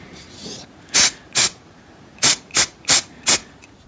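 Spray primer hissing in about seven short bursts, the first two a little under half a second apart and the rest coming faster near the end, as a base coat of dark brown primer goes onto a miniature.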